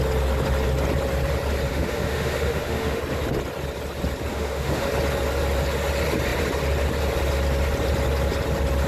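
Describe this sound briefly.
Open-top jeep's engine running steadily as it drives along a village road, with a steady low rumble and hum.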